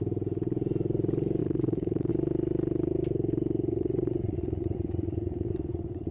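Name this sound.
dirt bike engine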